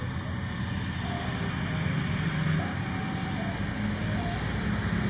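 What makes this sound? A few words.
propeller aircraft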